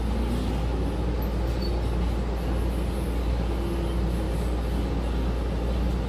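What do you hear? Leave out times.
Cabin noise inside a city transit bus on the move: a steady low rumble from the engine and drivetrain with a haze of road noise.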